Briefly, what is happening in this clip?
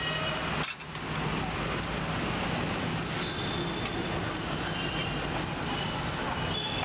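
Busy roadside street noise.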